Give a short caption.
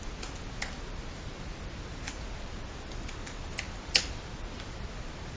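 Scattered keystrokes on a computer keyboard: about a dozen light clicks at uneven intervals.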